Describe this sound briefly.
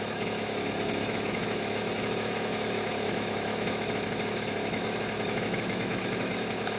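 50cc two-stroke scooter engine running at a steady raised idle while its carburettor's mixture screw is backed out a quarter turn at a time. The mixture is being leaned from rich, with the engine speed held steady, to find the point where the revs drop from too much air.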